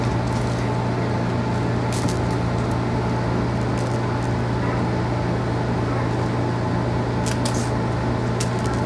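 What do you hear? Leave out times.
A steady low hum fills the room, with scattered light taps and clicks from a cat pouncing and batting at a wand toy on a hardwood floor.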